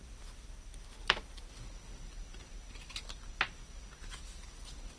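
Scattered light clicks and taps as hands handle a plush doll, two sharper ones about a second in and at about three and a half seconds.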